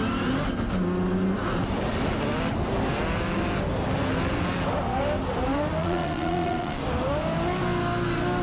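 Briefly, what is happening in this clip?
Scion FR-S drift car's engine revving up and down over and over as the throttle is worked through a drift, heard from inside the cockpit.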